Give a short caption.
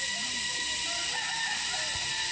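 Loud, steady buzzing of cicadas: a constant hiss with high ringing tones. Faint voices sound underneath.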